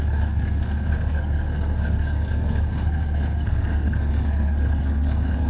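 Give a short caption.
Dragster engine idling steadily, a loud low running hum that holds even for the whole stretch.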